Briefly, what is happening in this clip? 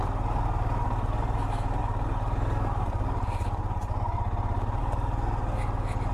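Motorcycle engine running steadily while riding, with a rapid, even pulsing.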